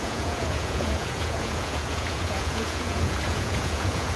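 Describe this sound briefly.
A car ploughing through floodwater on a submerged road: a steady rush and wash of water pushed aside by the car, over a low engine and road rumble.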